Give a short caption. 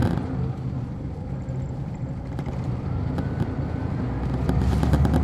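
Detroit Diesel Series 60 engine of a 2002 MCI D4500 coach, heard from on board the moving bus.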